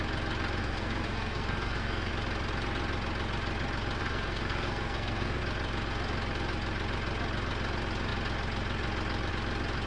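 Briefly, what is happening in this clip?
Kubota tractor's diesel engine idling steadily, heard close up from the machine itself.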